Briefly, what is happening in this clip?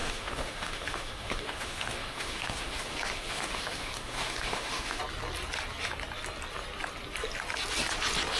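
Raindrops ticking irregularly on a rain jacket and the camera, over a faint steady hiss of rain.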